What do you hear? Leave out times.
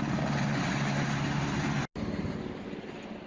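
Police helicopter running on the ground, its engine and rotor making a loud, steady sound.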